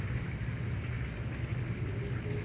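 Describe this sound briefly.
Steady even background hiss with a low hum under it, with no clear event standing out.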